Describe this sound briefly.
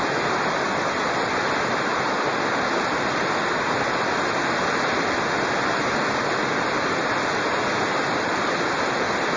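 Steady rushing wind noise on the microphone of a camera riding on a motorcycle at road speed, with no distinct engine note.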